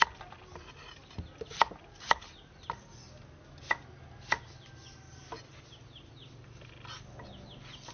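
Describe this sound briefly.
Cleaver blade knocking on a wooden chopping board as it cuts vegetables.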